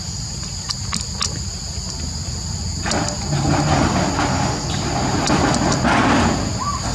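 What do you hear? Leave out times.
Steady high-pitched insect drone holding two constant tones, with a few faint clicks and some rustling.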